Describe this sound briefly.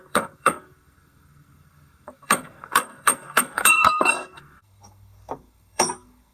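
Hammer blows on a cold chisel against steel plate, chiselling along a fresh plasma cut to free a cut-out bracket. The strikes come in short groups.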